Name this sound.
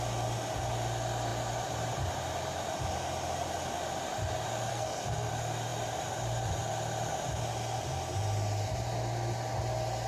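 hair dryer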